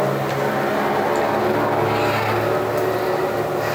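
A steady low motor hum with several held pitches, swelling slightly about two seconds in.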